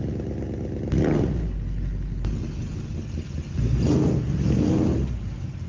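Ford Mustang Mach 1's 5.0 V8 idling and being revved, through catted long-tube headers and the stock mid-pipe with resonator and factory mufflers. One quick rev comes about a second in, then two more in quick succession near the end.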